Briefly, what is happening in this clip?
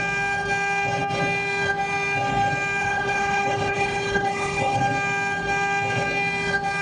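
CNC router (Twitte CNC-1325) milling a relief into a wooden board at a 6000 mm/min feed: the high-speed spindle gives a steady, high whine with several overtones, over the rough noise of the cutter in the wood.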